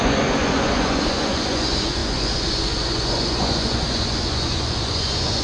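Low, steady engine rumble of a KiHa 40 diesel railcar approaching from a distance through a tunnel, with a steady high hiss over it.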